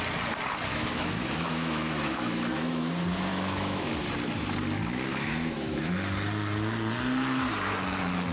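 Ford Escort Cosworth rally car's turbocharged four-cylinder engine, driven hard through a series of bends. The revs climb and drop several times as the driver accelerates, lifts and changes gear.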